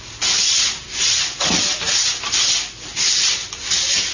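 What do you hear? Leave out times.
An old broom sweeping a hard floor in quick repeated strokes, about ten scrapes of the bristles.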